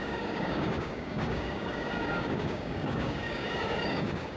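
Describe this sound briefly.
Amtrak Auto Train autorack cars rolling past at speed, their wheels clicking in regular pairs over rail joints and switches, with a high steady wheel squeal.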